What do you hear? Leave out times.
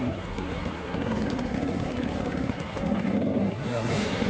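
KTM 300 EXC's two-stroke single-cylinder engine under way on a trail.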